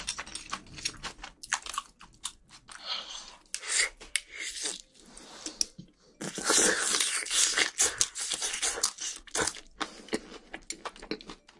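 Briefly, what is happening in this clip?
Close-miked chewing and crunching of spicy braised seafood and bean sprouts: a steady run of wet mouth clicks and crunches.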